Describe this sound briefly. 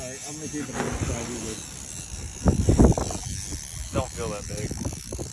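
A fishing reel being cranked to bring in a hooked fish on a trolling line, with repeated short mechanical clicks. Wind buffets the microphone, and indistinct voices come and go.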